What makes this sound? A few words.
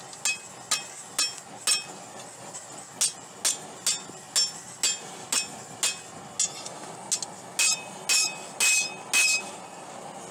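hammer on anvil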